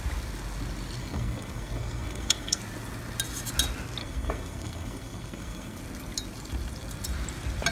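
Bugne dough frying gently in oil at about 180 °C in a stainless saucepan: a faint, even bubbling. A few light clicks come from the metal skimmer touching the pan.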